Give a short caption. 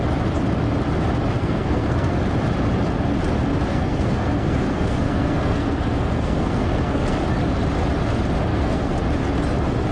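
Airbus A350-900's Rolls-Royce Trent XWB engines at takeoff thrust during the takeoff roll, heard from inside the economy cabin: a loud, steady roar.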